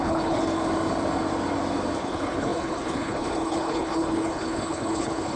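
Steady drone of a running industrial boiler room, with burner fans and machinery giving an even rush and a constant hum.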